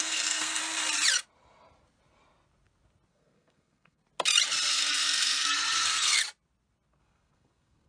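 Turnigy servoless electric retract unit on an RC model's main landing gear, its small motor whining steadily for about two seconds, twice, as the gear cycles up and down. The pitch bends as each run winds down at the end of its travel.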